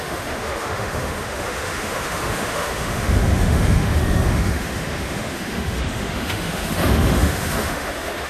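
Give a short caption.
Typhoon-driven storm surf surging and washing over a seafront promenade, a continuous heavy rush of water with wind blowing on the microphone.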